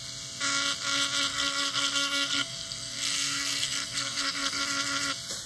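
Dental lab micromotor handpiece whining as its bur grinds the acrylic of a denture, smoothing down a spot that bothered the patient. The grinding hiss comes in under half a second in, eases briefly about two and a half seconds in, and everything stops shortly before the end.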